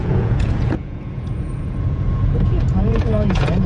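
Steady low rumble of a car's engine and road noise heard inside the cabin, with one sharp click about a second in and faint talking in the second half.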